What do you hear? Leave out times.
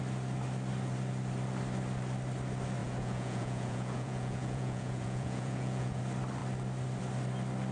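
Outboard motor of a following coach's launch running at a steady cruising speed, with wind and water hiss.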